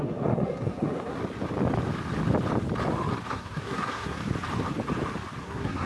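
Wind rushing and buffeting over the camera's microphone while skiing downhill, with the skis hissing over the packed snow.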